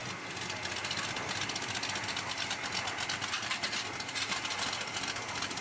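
Chevelle SS engine idling with a rapid, even pulse, as the car sits on the trailer ready to come down the ramps.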